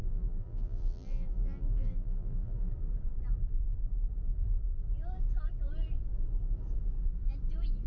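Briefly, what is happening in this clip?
Steady low rumble of road noise inside the cabin of a moving car.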